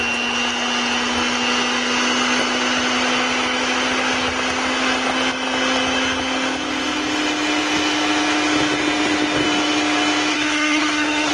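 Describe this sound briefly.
Electric hand mixer running, its beaters whipping egg whites to stiff peaks in a stainless steel bowl.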